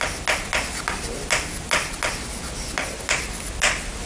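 Chalk tapping on a chalkboard as characters are written: a string of faint, sharp clicks at uneven spacing, about three a second.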